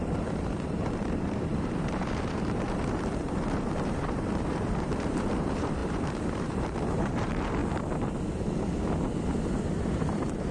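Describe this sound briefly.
Wind rushing steadily over the microphone on a moving motor scooter, with the scooter's engine running underneath.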